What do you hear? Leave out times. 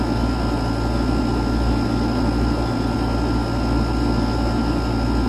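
Steady room tone: a low hum and even hiss with a couple of faint, thin, high steady whines, unchanging throughout.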